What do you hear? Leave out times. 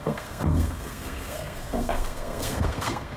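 Rustling of a jacket being handled and swung about.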